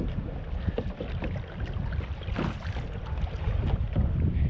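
Wind rumbling on the microphone over water splashing and lapping against a kayak as it is paddled, with a louder rush of water about halfway through.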